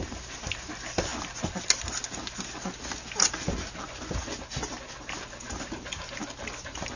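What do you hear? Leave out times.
Three-week-old Standard Schnauzer puppies suckling: irregular wet smacking and clicking sounds throughout, with small puppy noises among them.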